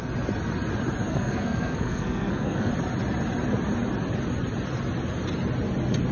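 Airplane cabin noise heard from a window seat: a steady low drone of engines and rushing air.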